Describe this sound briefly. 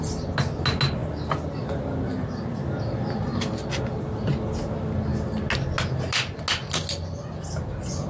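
Scattered sharp clicks and taps of brick and trowel on brick and mortar as a brick is set and pressed into place on a wall.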